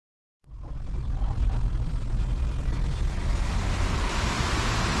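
Car driving, heard from inside the cabin: a steady low road rumble with tyre and wind noise, starting after about half a second of silence.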